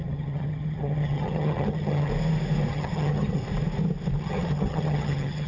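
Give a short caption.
2011 Subaru WRX's turbocharged flat-four engine running hard on a gravel rally course, loud throughout, its level surging and dipping with the throttle through the turns.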